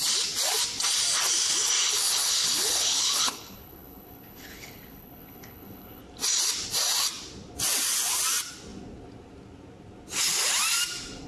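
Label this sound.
compressed air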